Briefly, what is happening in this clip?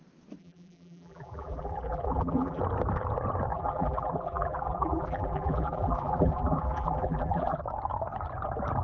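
Water rushing and gurgling as heard by a camera held underwater beside a moving canoe.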